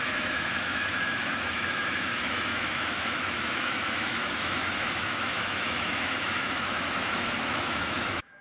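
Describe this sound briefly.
Freight train of tank wagons rolling past on the rails.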